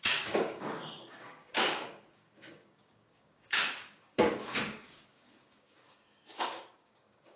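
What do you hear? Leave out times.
Hands fitting a Velcro-fastened mosquito net to a window frame.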